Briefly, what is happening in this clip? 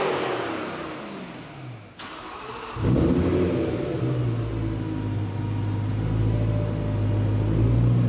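BMW E93 M3's V8 on its stock muffler system, revved over and over from idle, each rev rising and falling back.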